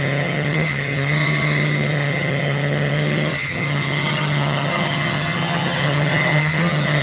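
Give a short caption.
Gasoline chainsaw running under load, ripping lengthwise through a timber beam to cut a long plank.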